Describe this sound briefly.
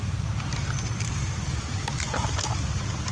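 A steady low rumble with a few short, sharp clicks scattered through it.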